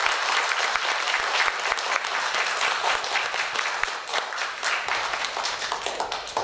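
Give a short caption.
Audience applauding, many hands clapping together.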